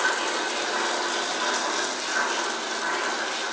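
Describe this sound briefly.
N gauge model trains running: the small electric motors whirr steadily with a faint high whine, and the wheels rattle over the track and rail joints.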